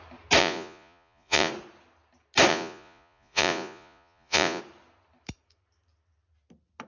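Jennings J22 .22 LR pocket pistol firing five shots in a row about a second apart, each crack trailing off briefly. A sharp click follows about a second after the last shot, then a few faint clicks near the end.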